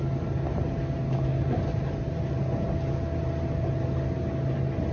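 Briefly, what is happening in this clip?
Outboard motor running steadily, driving an inflatable boat over choppy water.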